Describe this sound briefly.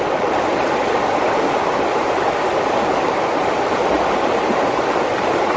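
Shallow, clear river flowing over gravel and stones, a steady, unbroken rush of water.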